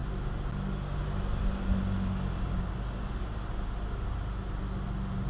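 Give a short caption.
Steady low hum with an even hiss, background machine or room noise with no distinct events.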